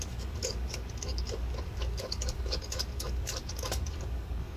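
A small screw being driven into a laptop's metal-and-plastic palmrest with a precision screwdriver: faint, rapid, fairly even ticking, with a couple of sharper clicks near the end.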